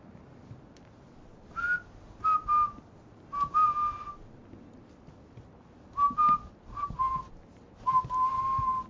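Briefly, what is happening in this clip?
A person whistling a short tune, six phrases of a few notes each with pauses between them, every phrase ending on a longer, lower note.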